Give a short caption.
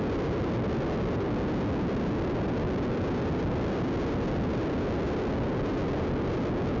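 Honda CBR sport motorcycle cruising at a steady speed, its engine drone blended with wind rush on the microphone as one even noise.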